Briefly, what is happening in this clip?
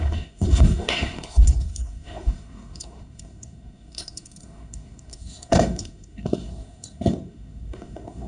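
Steel vernier caliper worked against a pine block's pellet holes and handled.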